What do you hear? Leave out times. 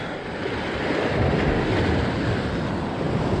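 Sea surf washing against a rocky shore, with wind buffeting the microphone.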